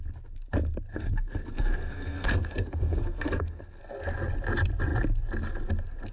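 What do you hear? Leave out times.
Underwater sound through a waterproof camera housing: a continuous low rumble of moving water.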